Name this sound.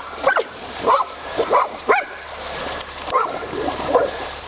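dog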